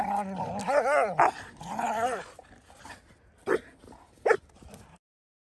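Dogs play-fighting: drawn-out, wavering play growls and yowls, then two short sharp barks about three and a half seconds in. The sound cuts off suddenly near the end.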